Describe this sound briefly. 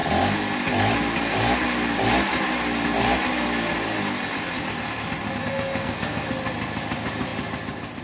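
Vespa Sprint's two-stroke single-cylinder engine running steadily.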